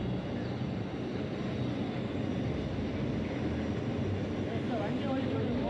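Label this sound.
vehicle horn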